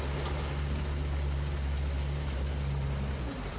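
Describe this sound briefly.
Amphibious all-terrain vehicle's engine running under load as it wades through a river and climbs out up the bank, with water splashing at the front.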